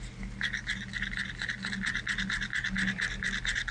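Wooden stirring stick scraping around the inside of a plastic cup, mixing pigment powder into liquid resin. The scraping comes in faint, quick, regular strokes.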